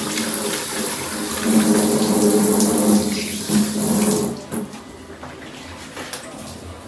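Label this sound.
water tap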